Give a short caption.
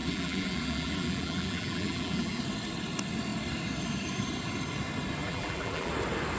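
Suburban electric multiple-unit train approaching on the rails.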